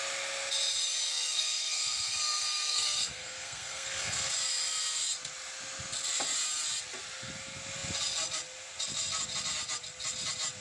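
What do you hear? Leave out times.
Electric power tool working into the wood of a barn door, running in long stretches with a few short pauses and changes of load. A steady hum runs underneath.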